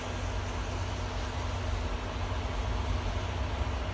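Wind buffeting the microphone, an uneven low rumble, over a steady low hum from the rail yard.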